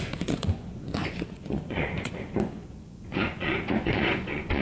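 Irregular knocks and thumps of footsteps stomping on the floor of the flat upstairs, heard through the ceiling. There are heavy low thuds about a second in and near the end, with stretches of muffled scuffing noise between them.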